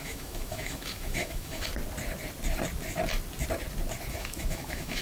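Pen writing on a paper sheet: faint, quick scratching strokes as a word is written out.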